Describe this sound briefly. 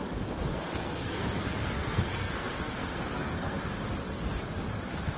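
Strong wind buffeting the microphone over the steady rush of rough, storm-driven waves breaking against a pier.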